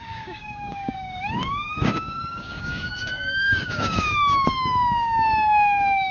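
Emergency vehicle siren wailing in long slow sweeps: the pitch slides down, jumps back up, climbs and slides down again over several seconds, growing louder.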